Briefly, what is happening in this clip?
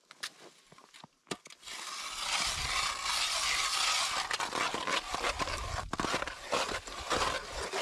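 Hand-cranked ice auger boring a hole through lake ice about 25 cm thick.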